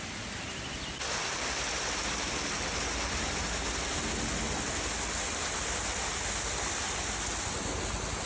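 Creek water rushing steadily over a small waterfall. It gets abruptly louder about a second in, is loudest a few seconds later, then eases slightly.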